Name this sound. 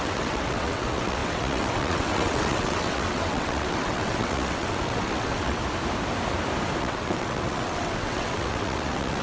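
river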